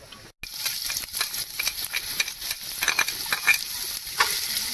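Food sizzling in a hot pan while it is stirred, with many quick clicks and scrapes of the utensil against the pan. It starts suddenly about half a second in, after a brief break.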